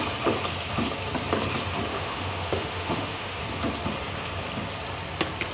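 Chicken pieces frying in spice paste in an aluminium pressure cooker, a steady sizzle. They are stirred with a wooden spoon, which makes scattered scrapes and knocks against the pot.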